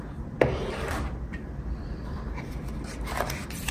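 Handling of an iPhone box's paper and cardboard packaging: a sharp tap about half a second in, then rustling and scraping of paper against cardboard as the paper insert is lifted from the tray.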